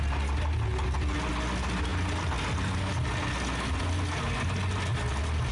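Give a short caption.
Stationary diesel engine driving a Ferris wheel ride through a belt and pulley, running steadily and loudly with a low, uneven pulsing beat.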